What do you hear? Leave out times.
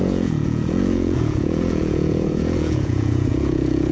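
Dirt bike engine running at race pace, its revs rising and falling again and again as the throttle is worked.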